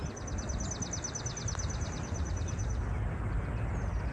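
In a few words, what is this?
bird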